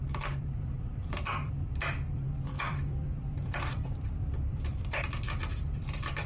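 Kitchen knife chopping a bundle of green beans on a wooden cutting board: a string of irregular knocks, roughly one every half second, over a steady low hum.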